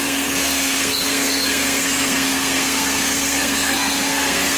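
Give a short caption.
FiatAllis AD20B crawler dozer's Iveco diesel engine running steadily under load while ripping, heard close from the operator's seat.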